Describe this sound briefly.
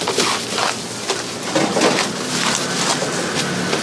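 Thin, papery spring roll wrappers and disposable plastic gloves crinkling and rustling as the wrappers are peeled apart and stacked by hand. The sound is an irregular run of small crackles and ticks.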